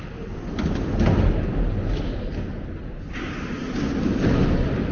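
St. Petersburg metro train noise: a low rumble that swells twice, with several sharp thuds about half a second in and a rushing hiss over the last two seconds.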